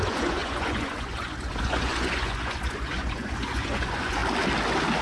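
Sea washing against shore rocks: a steady hiss of surf that swells a little near the end.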